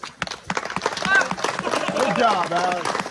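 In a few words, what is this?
men's voices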